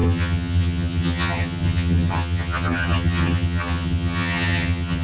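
A young kitten eating wet cat food from a stainless-steel dish, with a run of small wet chewing and lapping clicks. There is one louder knock right at the start.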